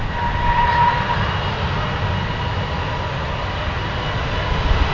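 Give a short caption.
Airliner jet engines outdoors.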